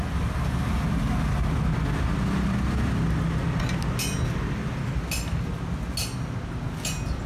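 A steady low rumble like distant road traffic, with four short sharp clicks in the second half.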